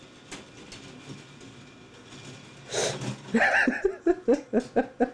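Laughter in a quick run of short, rhythmic bursts, starting after a quiet few seconds, with the sound cutting out for a moment near the end.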